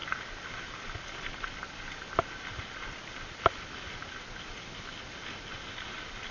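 Fat bike rolling over loose gravel: the wide tyres crunch steadily, with scattered small clicks of stones and rattles from the bike over a faint steady whine. Two sharper knocks about two and three and a half seconds in.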